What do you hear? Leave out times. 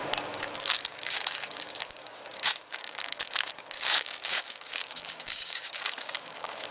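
Foil trading-card pack wrapper being torn open and crumpled in the hands.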